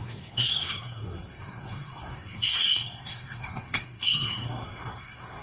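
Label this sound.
monkey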